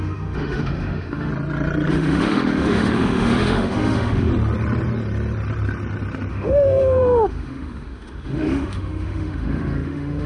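Two adventure motorcycles running side by side at trail speed on a dirt track: the KTM 1290 Super Adventure R's V-twin and the Yamaha Ténéré 700's parallel twin, with a steady engine drone that swells for a couple of seconds early on. About six seconds in there is a brief wavering high-pitched tone, and a few sharp knocks come later.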